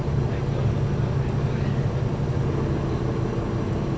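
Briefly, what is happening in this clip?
Cabin of a 2009 NABI 416.15 transit bus, heard from near the back: the diesel engine's steady low drone, with light rattles from the interior. For most of it the bus is stopped at a red light, so the engine is idling.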